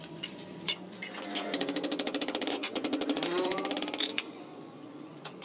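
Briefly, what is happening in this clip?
Steel sheet clattering and scraping as it is handled and cut on a manual lever shear.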